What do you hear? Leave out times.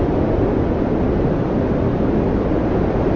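Storm wind and heavy seas at sea: a steady rushing noise that swells a few times.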